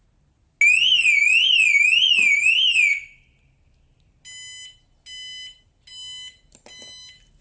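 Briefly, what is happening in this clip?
Car alarm siren on a 20-year-old Honda City going off after its new battery is connected.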